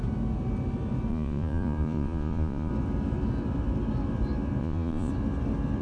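Airbus A320 jet engines and airframe noise heard inside the cabin as the airliner rolls along the runway: a loud, steady rumble, with a thin whine from the engines coming in about one and a half seconds in.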